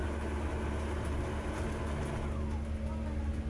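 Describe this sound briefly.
A moving bus's engine and drivetrain heard from inside the bus: a loud, steady low drone with road rumble.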